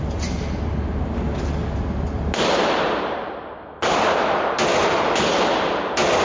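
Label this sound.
pistol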